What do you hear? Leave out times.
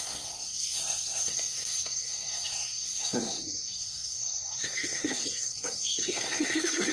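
Water poured from a metal watering can, splashing onto leaves and bare soil, over a steady high insect chirring.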